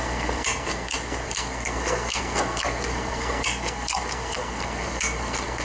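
A person chewing a mouthful of noodles close to the microphone, with short, sharp wet mouth smacks coming irregularly about twice a second.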